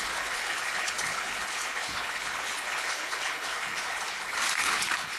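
Audience applauding steadily, with two sharp, louder sounds standing out near the end. The applause cuts off suddenly just before the end.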